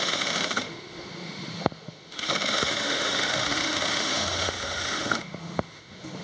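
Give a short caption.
Industrial sewing machine stitching down a folded hem in short runs.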